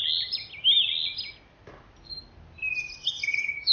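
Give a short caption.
Songbirds singing in a spring chorus. Several birds overlap.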